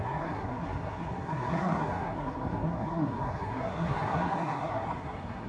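Loudspeaker soundtrack of an outdoor projection-mapping show: a deep, steady rumble with sustained tones held over it.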